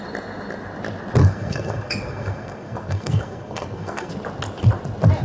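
Table tennis ball clicking back and forth off the bats and table in a rally, starting with the serve about a second in.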